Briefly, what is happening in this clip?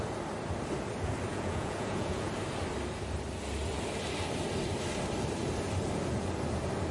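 Ocean surf breaking on a sandy beach.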